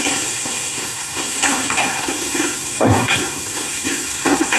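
Metal spatula stirring and scraping an onion-tomato masala around a stainless steel kadhai, a series of uneven scrapes with the loudest about three seconds in, over a steady sizzle of the masala frying in oil.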